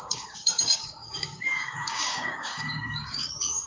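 A rooster crowing, one drawn-out call lasting about a second and a half that begins about one and a half seconds in and rises at its end. A few sharp clicks come in the first second.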